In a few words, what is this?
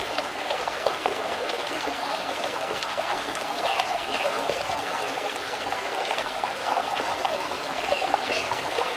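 stream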